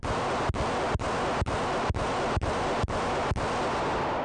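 A 1911 pistol fired in a steady string, about nine shots roughly half a second apart. The reports and the indoor range's echo run together with only brief gaps between shots, and they fade out near the end.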